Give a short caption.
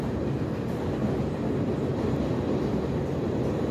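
Steady rumble of an MTA R62 subway car running along the track, heard from inside the car: wheel and rail noise at an even level.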